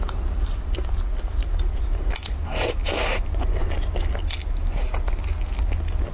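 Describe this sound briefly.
Close-up mouth sounds of eating a stuffed bun: bites, crunchy crackles and wet chewing.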